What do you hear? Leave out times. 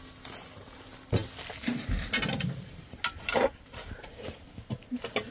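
Steel shovels scraping and striking stony dirt.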